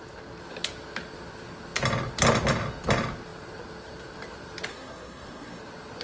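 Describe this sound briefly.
A wooden spatula scraping and knocking blended spice paste out of a blender jar into a frying pan.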